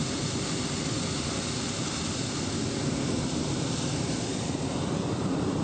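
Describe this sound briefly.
Hot air balloon's propane burner firing with a loud, steady rushing noise.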